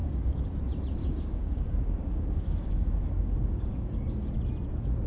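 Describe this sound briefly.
City park ambience: a steady low rumble of distant traffic with scattered faint bird chirps.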